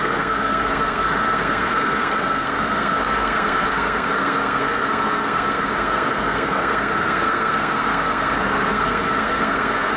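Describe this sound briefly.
Motorcycle cruising at steady highway speed: an even engine drone with road and wind noise and a steady high whine, unchanging throughout.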